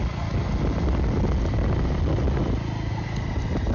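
Loud, steady low rumble of a vehicle on the move, with wind buffeting the microphone.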